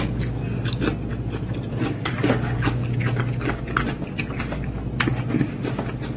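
A person chewing and biting crunchy raw bell pepper slices topped as nachos, with many short, crisp crunches throughout.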